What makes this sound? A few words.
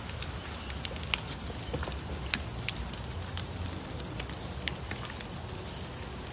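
rooster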